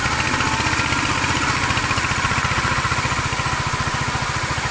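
Royal Enfield Hunter 350's single-cylinder engine running faintly with an even, quick pulse.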